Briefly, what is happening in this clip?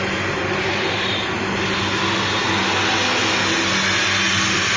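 High-pressure spray nozzle hissing steadily over a constant low motor hum, the hiss shifting slowly in pitch as the nozzle is moved.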